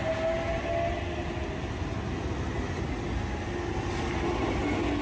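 Sydney Trains Waratah double-deck electric train moving through the platform. Its traction motors whine with a slowly rising pitch that fades out after about a second and a half, over a steady rumble of wheels on rail.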